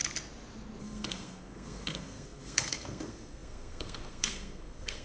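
Computer keyboard keystrokes: irregular, scattered clicks as text is typed and deleted.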